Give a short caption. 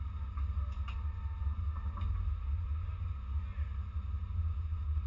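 Dacia Logan Cup race car's engine running while the car sits still, heard from inside the caged cabin as a deep, unsteady drone.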